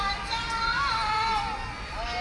和平公園虹口區 - woman singing
A woman is singing the corner, A lot of people are playing cards behind, Binaural recording, Zoom H6+ Soundman OKM II
23 November, 10:55